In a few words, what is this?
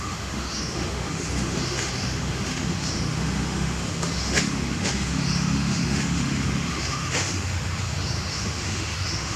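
bird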